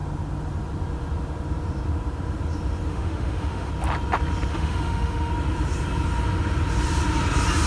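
Union Pacific GE diesel locomotives leading a freight train, approaching with a low engine rumble that grows steadily louder. A couple of brief clicks come about four seconds in, and a faint high whine builds toward the end.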